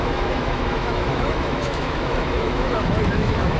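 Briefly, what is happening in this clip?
Outdoor ambience at a rugby pitch.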